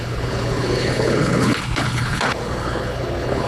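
Skateboard wheels rolling on pavement, building slowly, with three sharp clacks a little after halfway.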